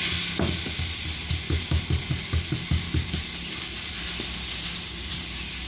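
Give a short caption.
A nopal paddle sizzles steadily as it roasts in a pan.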